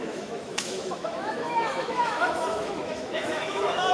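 Indistinct voices and chatter echoing in a large sports hall, with one sharp slap about a second in.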